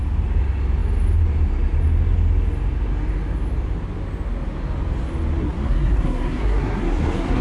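GE TD1140PB top-loading washing machine in its spin cycle, the basket turning at speed: a steady low rumble from the drum and motor, with a faint whine coming in about two thirds of the way through.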